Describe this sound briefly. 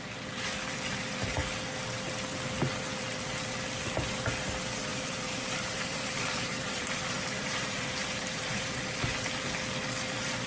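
Sitaw (long beans) and pork sizzling as they stir-fry in rendered pork fat, with a wooden spatula scraping and knocking against the pan now and then.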